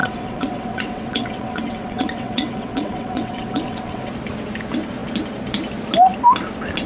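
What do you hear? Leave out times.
Dark rum poured in a thin stream from a bottle into a large glass jar of dried mamajuana bark and roots: a steady trickle with many small ticking drips.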